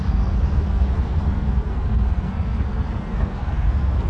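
Outdoor ambience: a steady, dense low rumble with faint high chirping in the first second.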